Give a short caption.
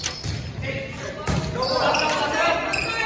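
A volleyball rally on a hardwood gym court: a string of sharp smacks of the ball being served and hit, with dull thuds of ball and feet on the floor.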